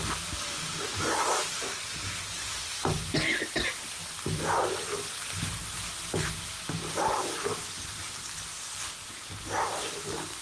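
Chicken and vegetables sizzling in a non-stick frying pan while a wooden spatula stirs and scrapes through them, with a few sharp knocks of the spatula on the pan about three seconds in.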